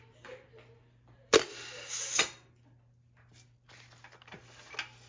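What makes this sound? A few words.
compressed air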